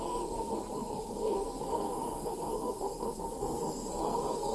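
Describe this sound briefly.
Small handheld butane micro torch burning steadily.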